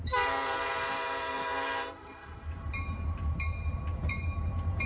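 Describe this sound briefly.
Air horn of a passing EMD GP40-2 diesel freight locomotive sounding the grade-crossing signal: long, long, short, long, over the low rumble of the running diesel. After the last blast the freight cars' wheels clatter steadily along the rails.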